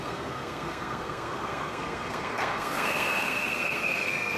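JR West 283 series Ocean Arrow electric train pulling slowly out of the station with a steady running rumble. About halfway through there is a brief burst of noise, and then a high whine starts and slowly falls in pitch.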